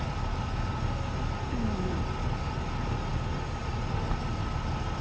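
A car engine idling steadily, a low even rumble with a thin steady whine above it.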